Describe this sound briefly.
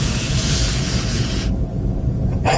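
A ceramic deer-shaped covered dish being turned by hand on a lace doily.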